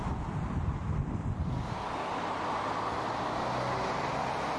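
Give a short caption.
Road traffic with lorries and cars passing: a steady mix of diesel engine and tyre noise.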